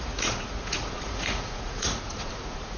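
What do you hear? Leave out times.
Eating sounds from fried chicken being chewed and pulled apart by hand: a handful of short, sharp, wet clicks at irregular intervals.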